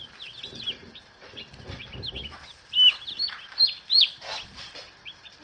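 A brood of day-old meat chicks peeping: many short, high chirps overlapping one another, with a few louder peeps about two and a half to four seconds in.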